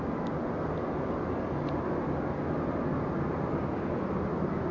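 Steady low rumble of a distant engine, even and unbroken, with two faint ticks in the first two seconds.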